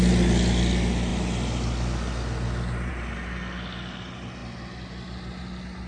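Car on the move: a steady low engine and road hum that fades down over the first few seconds.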